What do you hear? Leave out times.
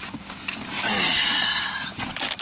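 Clicks, knocks and rustling inside a car as a person moves about in the driver's seat: clothing brushing and things being handled.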